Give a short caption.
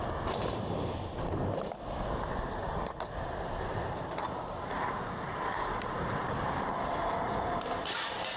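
Skateboard wheels rolling steadily on smooth concrete, broken by repeated sharp clacks of the board's tail popping and the deck landing.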